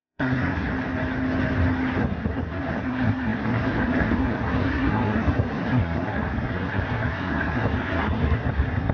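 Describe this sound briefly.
Steady rumble and road noise of a moving vehicle.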